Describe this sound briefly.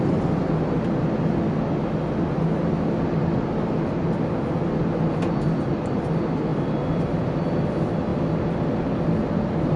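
Steady rushing airflow and engine noise on an Airbus A380 flight deck on approach, with a low steady hum underneath.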